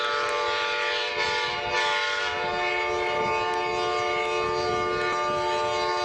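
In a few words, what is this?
train horn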